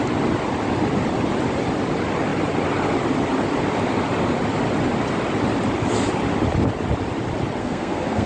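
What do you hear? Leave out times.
Steady rushing roar of the Akiu Great Falls, a large waterfall, with a couple of soft knocks from footsteps on the stone steps.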